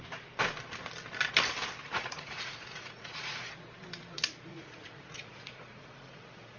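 A bag of tortilla chips being handled: a few sharp crinkles and crackles of the bag in the first half, over a steady low hum.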